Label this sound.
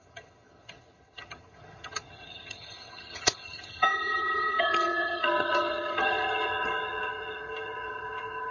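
clock chime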